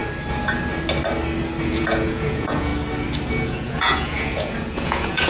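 Metal fork and spoon clinking and scraping against a ceramic plate as the last rice is gathered up: a string of short sharp clinks, roughly one or two a second, the loudest about a second in.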